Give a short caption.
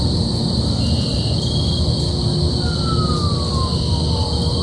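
Night ambience of crickets trilling steadily over a low constant hum.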